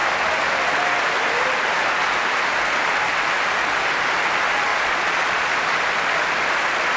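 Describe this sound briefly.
Concert-hall audience applauding steadily.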